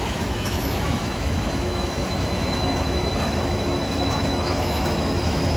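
Disneyland Mark VII monorail train passing close by on its concrete beam: the steady running noise of its electric drive and rubber tyres, with a thin high whine held over it from about half a second in.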